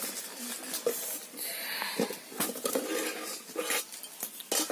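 Lidded aluminium kadai clanking and knocking as it is lifted off a wood-fire hearth and set down on the ground: a few scattered knocks, the loudest near the end.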